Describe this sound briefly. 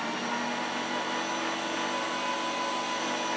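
Electric meat grinder mincing boiled beans: a few knocks as beans are spooned into its plastic hopper.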